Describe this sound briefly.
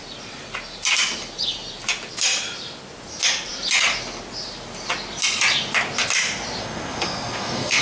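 Sharp metallic clicks and clinks of a wrench working nuts and bolts on brackets fitted to an aluminium tube.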